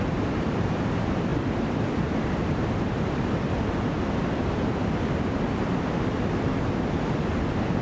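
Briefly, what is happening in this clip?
Fast creek rapids: whitewater rushing over rocks in a steady, unbroken hiss.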